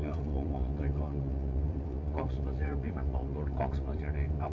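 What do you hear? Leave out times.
Cabin noise of an ATR 72-600 twin turboprop during its landing roll: a steady low rumble from the propeller engines and the wheels on the runway.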